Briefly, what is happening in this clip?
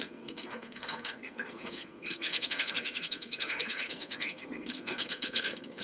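Exhaust header bolts being run in with a ratcheting wrench: several bursts of rapid metallic clicking, with scattered clinks of steel on the engine's cylinder head and header flanges.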